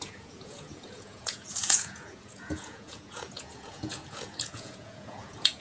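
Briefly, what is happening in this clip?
Eating rice and chicken curry by hand: fingers squish and mix wet rice on a steel plate between chewing and lip-smacking mouth sounds. Irregular sharp clicks run throughout.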